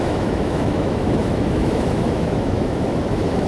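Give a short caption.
Ocean surf breaking among rocks and washing up a sandy beach.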